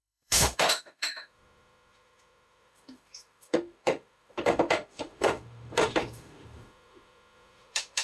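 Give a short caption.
Metal parts of an SA-26 receiver clinking and knocking against a glass tank of water in a string of separate sharp clicks.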